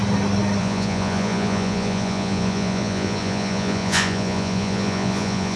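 Steady electric machinery hum of a bakery's equipment: a constant low drone under an even noisy haze, with a brief hiss about four seconds in.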